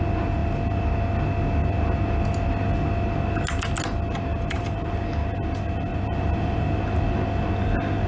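Steady low electrical hum with a thin constant whine above it, broken by a quick run of four or five sharp clicks about three and a half seconds in.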